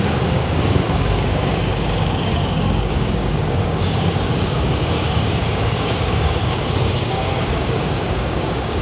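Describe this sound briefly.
Road traffic.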